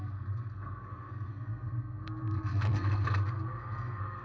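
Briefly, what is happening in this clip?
Subaru Impreza WRX STI's turbocharged flat-four engine heard from inside the cabin.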